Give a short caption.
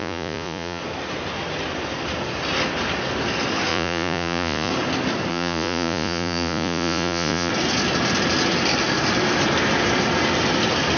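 Freight train of open-top coal gondola wagons rolling past close by, wheels running over the rails, getting steadily louder as the train picks up speed after a stop.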